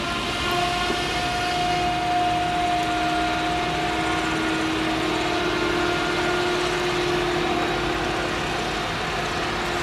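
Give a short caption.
Claas Jaguar 970 forage harvester's V8 engine running under load while it chops sorghum: a steady, loud drone with a steady hum through it.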